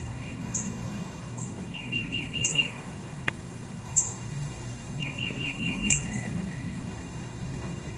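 Birds calling: repeated short, high chirps, and twice a rapid trill of quick notes, over a low steady hum. A single click about three and a half seconds in.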